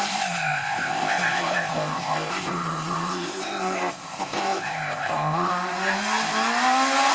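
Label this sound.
rally car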